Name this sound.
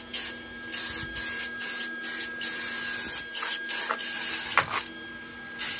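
spray can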